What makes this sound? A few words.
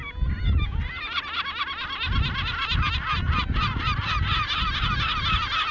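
gull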